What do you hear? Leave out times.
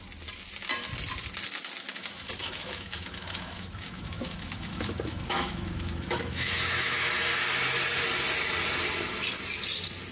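Garlic and whole spices sizzling and crackling in hot oil in a kadai, with scattered sharp pops.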